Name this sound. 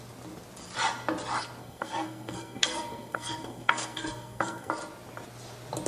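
frying pan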